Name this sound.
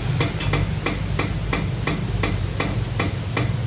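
radiator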